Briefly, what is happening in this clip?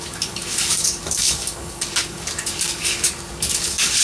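Irregular clatter of plastic brewing buckets, lids and kitchen utensils being handled, with many sharp knocks and scrapes coming in clusters.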